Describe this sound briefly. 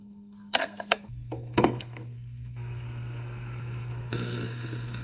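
A 1970 electric hot dog cooker passing mains current through hot dogs on its spike electrodes.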